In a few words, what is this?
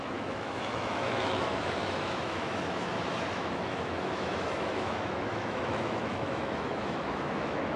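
airplane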